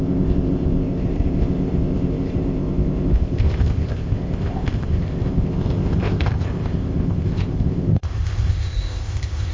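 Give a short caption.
Steady loud rumble inside a jet airliner cabin as the plane rolls along the runway.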